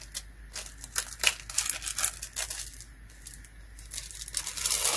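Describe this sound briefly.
Clear plastic film being peeled off a sticker-maker strip and crinkled in the hands, crackling and tearing in several short spells.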